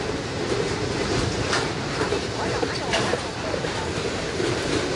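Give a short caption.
Freight train of loaded flatcars rolling past close by: a steady rumble of steel wheels on rail with irregular clicks as the wheels cross rail joints.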